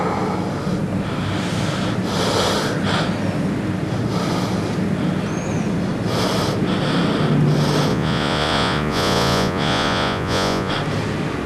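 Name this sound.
breathing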